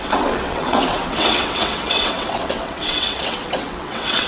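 Dry Maggi instant noodle cakes tipped from a steel bowl into a steel pot of hot water: rustling and scraping, with several irregular knocks of noodles and bowl against the metal.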